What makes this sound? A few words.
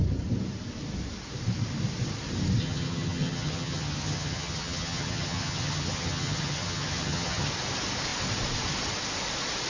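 thunderstorm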